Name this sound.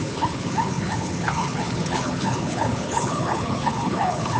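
animal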